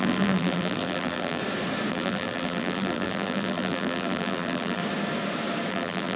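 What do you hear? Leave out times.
Cabin noise aboard a Scania N113CRB city bus: the six-cylinder diesel engine's drone over road and body noise.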